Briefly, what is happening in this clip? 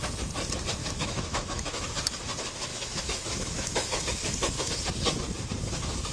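Two QJ 2-10-2 steam locomotives double-heading a heavy freight train, their rapid exhaust beats and hiss of steam sounding together as they work hard up a steep grade.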